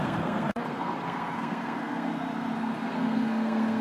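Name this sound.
garbage truck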